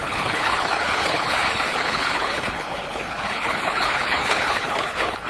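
Remote-control toy sports car driving over stone paving, its small plastic wheels rolling and its electric motor running steadily, a little quieter near the end.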